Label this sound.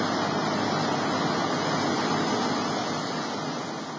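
drill rig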